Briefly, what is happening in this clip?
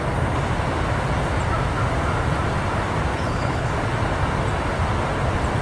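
Steady low rumble of outdoor background noise, with a few faint high bird chirps.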